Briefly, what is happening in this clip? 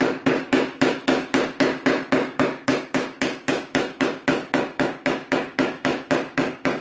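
PDR hammer tapping a knockdown punch against a Nissan Teana door panel.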